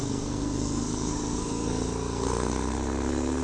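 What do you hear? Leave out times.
Harley-Davidson Dyna's V-twin engine pulling hard through a Bassani exhaust as the bike accelerates: the pitch climbs steadily.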